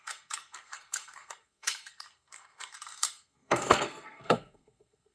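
Quick light metallic clicks and ticks as a steel lever mortise lock case is handled and a screwdriver is set to its screws to take it apart. A louder clatter of two knocks comes about three and a half to four seconds in.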